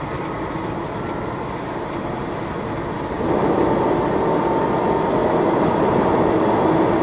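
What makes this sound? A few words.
truck engine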